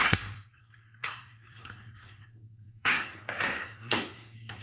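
Shell of a cooked brown crab cracking and snapping as it is pulled apart by hand: a sharp crack just after the start, another about a second in, then a run of crackling and crunching from about three seconds in as the pieces are bitten into.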